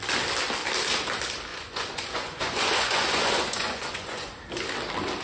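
Clear plastic bag crinkling and rustling as dried pieces are tipped out of it and rattle into a steel plate, a steady crackle with many small clicks.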